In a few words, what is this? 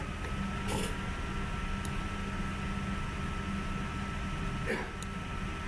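machine hum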